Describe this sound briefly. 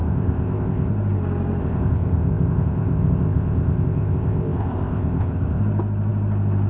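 1998 JCB 214E Series 3 backhoe's diesel engine running steadily while the backhoe boom and bucket are worked.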